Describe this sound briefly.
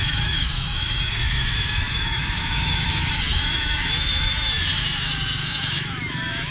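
Huina 1551 remote-control excavator's small electric drive motors whining as it crawls on its tracks through mud.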